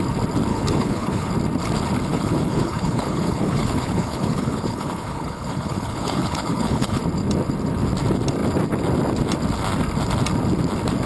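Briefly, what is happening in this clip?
Wind buffeting a handlebar-mounted GoPro Hero 2 on a moving bicycle, mixed with rumble from the tyres on cracked asphalt: a loud, steady, low rushing noise.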